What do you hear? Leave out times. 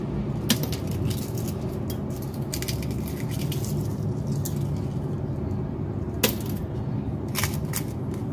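A century egg being peeled by hand: scattered small clicks and crackles as pieces of shell crack and come away.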